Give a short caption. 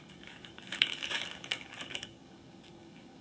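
Clear plastic packet crinkling as small stencil sheets are handled and pulled out of it.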